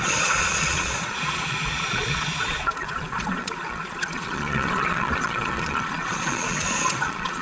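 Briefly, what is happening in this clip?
Underwater sound of a scuba diver breathing through a regulator.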